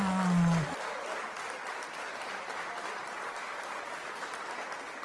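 Audience applauding steadily after a drum performance, preceded by a held, slowly falling voice that cuts off about a second in.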